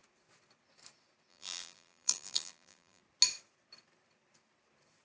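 Metal spoon clinking and scraping against a bowl while stirring soaked moong dal and jaggery: a few sharp clinks, the loudest about three and a half seconds in, with a short scrape near two seconds.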